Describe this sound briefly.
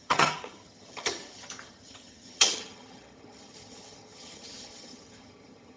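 Stainless-steel pot and lid being handled.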